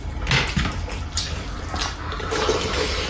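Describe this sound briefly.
Eating by hand: fingers mixing rice and chicken curry on steel platters, with chewing and lip smacks heard as scattered short clicks and taps.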